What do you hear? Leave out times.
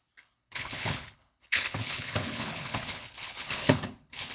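Aluminium foil crinkling and rustling as it is handled and peeled back from a glass baking dish, with light clinks of dishes.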